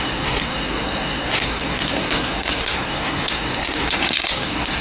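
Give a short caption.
Plastic action figure, a Transformers Universe Hound, being worked by hand: irregular small clicks and snaps of its joints and parts moving, some in quick clusters, over a faint steady hum.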